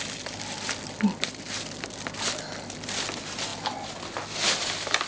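Packaging crinkling and rustling in quick, irregular crackles as it is handled.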